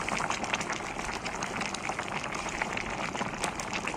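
Shrimp stew in coconut milk simmering in a pot, a steady crackle of many small bubbles popping.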